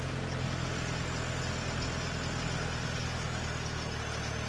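Tractor engine running steadily as it tows a farm trailer at a slow pace.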